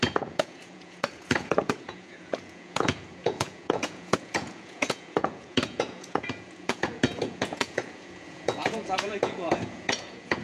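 Butcher's large knife cutting beef on a wooden log chopping block: irregular sharp knocks and chops, a few a second, as the blade strikes the meat and the block. Voices talk in the background, most clearly near the end.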